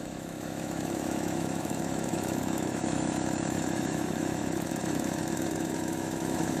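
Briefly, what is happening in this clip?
Vintage motorcycle engine running steadily.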